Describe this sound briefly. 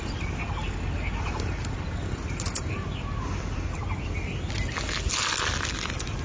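A cat moving on tree bark.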